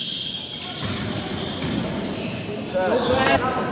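Live basketball game sound in a reverberant sports hall: a basketball bouncing on the court amid players' movement. A player's shout comes near the end.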